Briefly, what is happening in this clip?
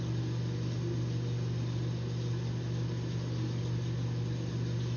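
Bathroom faucet running into the sink, with a steady low hum underneath that does not change.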